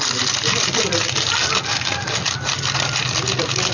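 Thick peanut sauce simmering in an aluminium pot: a dense, fast crackle of small popping bubbles, with the plastic sachet of beef stock powder crinkling as it is emptied in.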